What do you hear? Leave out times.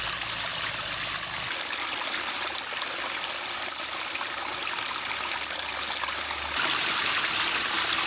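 Small garden pond waterfall: water spilling in a thin sheet over stone lips and splashing into the pond, a steady trickling rush.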